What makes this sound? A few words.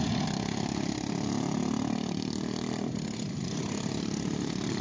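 lawn mower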